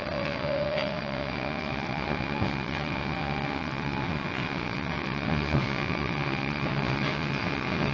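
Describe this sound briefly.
Moscow Metro 81-765 'Moskva' train accelerating, heard from inside the car: wheels rumbling on the rails under a traction-motor whine that rises in pitch as the train gathers speed.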